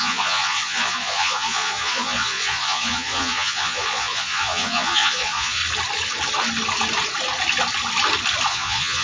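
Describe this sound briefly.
Water wall fountain on a small pond: water running down a grooved stone panel and splashing steadily over the ledge into the pool.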